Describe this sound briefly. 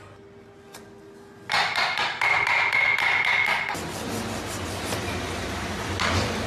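Wooden-framed hand saw cutting a small block of wood with rapid back-and-forth strokes.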